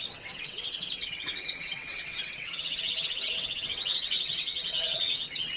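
Timbrado canaries singing: a steady low trill about a second in gives way to a faster, higher rolling trill, with scattered chirps around it.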